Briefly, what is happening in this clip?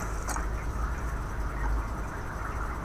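Steady low rumble and hiss of background noise.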